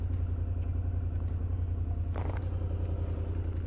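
V-twin motorcycle engine idling steadily at low revs, with a short noise about two and a half seconds in.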